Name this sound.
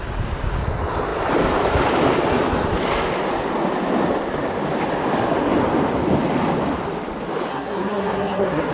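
waves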